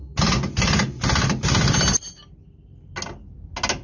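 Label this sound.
impact wrench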